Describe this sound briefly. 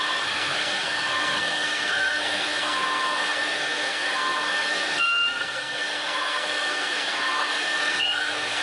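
Side-mounted spindle of a 4-axis CNC router running at high speed as it drills and mills into the side of a white foam block. It makes a steady high whine and hiss.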